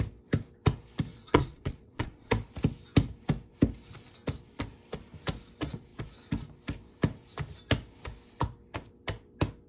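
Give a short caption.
Knife chopping on a cutting board.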